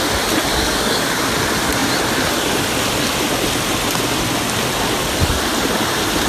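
Steady rushing and splashing of water from fountains spraying in a pond.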